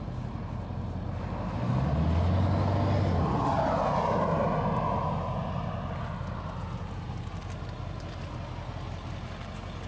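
A road vehicle driving past, growing louder to a peak about two to four seconds in and then fading away over the next few seconds.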